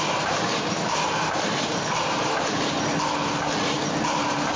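OMAS automatic gas-pipe clamp making machine running in cycle: continuous machine clatter with a stroke repeating about once a second. A steady hum joins about halfway through.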